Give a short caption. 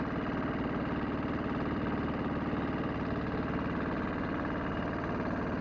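The engine of a wooden motorboat running steadily while underway, with water rushing along the hull.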